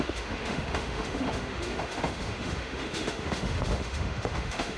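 Pakistan Railways Shalimar Express passenger coach running along the track: a steady low rumble with irregular clatter and rattling of the wheels and coach, heard from beside the open side of the coach.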